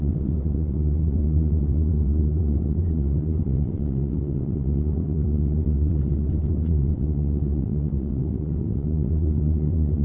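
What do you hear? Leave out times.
Steady drone of an Airbus A320-family jet airliner in flight, engine noise and rushing air heard inside the passenger cabin as a deep, even rumble.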